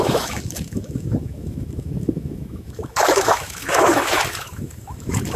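Hooked fish splashing and thrashing at the water's surface as it is played close on the line, several splashes with the loudest two about three and four seconds in, over wind rumble on the microphone.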